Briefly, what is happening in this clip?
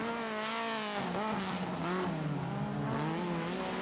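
Rallycross cars racing through a corner, their engines revving up and dropping back again and again through gear changes and lifts, with tyre squeal as the cars slide.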